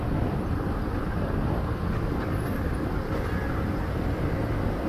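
Steady rumble of riding a motorcycle in road traffic, mostly wind and road noise with no clear engine note. A single short, sharp sound stands out near the end.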